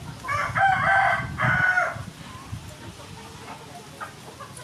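A rooster crows once, a pitched call of about a second and a half near the start. Faint snips of kitchen scissors cutting through a fish follow.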